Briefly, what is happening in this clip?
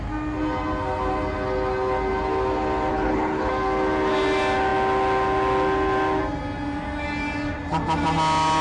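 Semi-truck air horns blowing long multi-tone chords.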